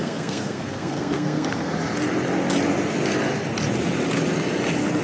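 A motor vehicle engine running steadily, a low even hum, with faint light taps about once a second.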